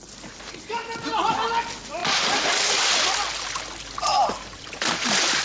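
People splashing and sloshing through water as they scramble to catch someone, in two loud stretches, the first about one and a half seconds in and the second near the end, with brief shouts between.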